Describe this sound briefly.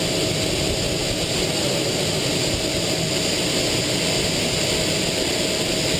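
Aero L-29 Delfín jet trainer in flight, heard from inside the cockpit: its Motorlet M-701 turbojet running steadily under a loud, even rush of air, with a thin steady whine running through it.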